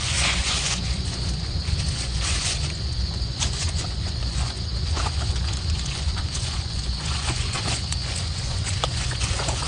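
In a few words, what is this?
forest ambience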